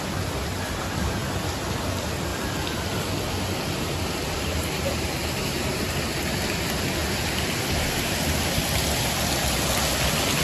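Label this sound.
rain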